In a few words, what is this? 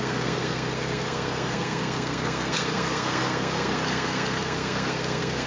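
small engine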